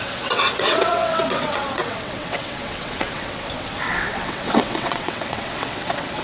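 A spatula tapping and scraping against a kadai as fried taro-leaf cups are lifted out of the oil: a few scattered clicks, the loudest about five seconds in.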